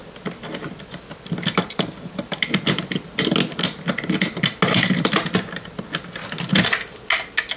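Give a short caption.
Plastic parts of an electric pencil sharpener being handled and turned into place: irregular light clicks and small rattles.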